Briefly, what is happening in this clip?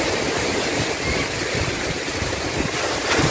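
Sea waves surging and foaming over rocks along the shore, with wind buffeting the microphone.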